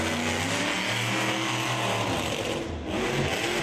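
Monster truck engine running at high revs. It drops off briefly about three seconds in, then revs up again.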